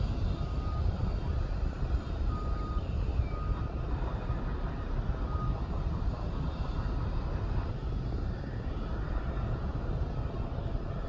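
Distant jet aircraft engines giving a steady low rumble across the airfield, with faint short high-pitched beeps repeating on and off in the background.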